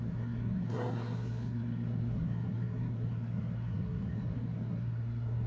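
Twin Cessna 310's two piston engines and propellers droning steadily in flight, heard inside the cockpit as an even, unchanging low hum.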